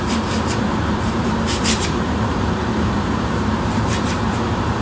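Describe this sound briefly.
Wooden puzzle pieces being handled and fitted into a wooden inset puzzle board: light scattered clicks and rubbing.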